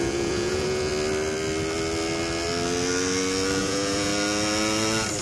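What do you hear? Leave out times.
Hodaka Wombat's 125 cc two-stroke single-cylinder engine pulling the bike along the road.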